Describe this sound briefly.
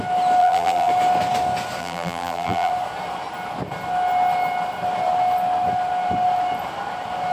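Indian Railways passenger train running at speed, its wheels clicking over the rail joints.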